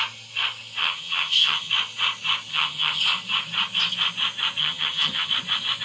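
Dapol OO gauge Terrier model locomotive's DCC sound decoder playing steam-exhaust chuffs through its onboard speaker. The beats quicken from about three to about six a second as the engine picks up speed.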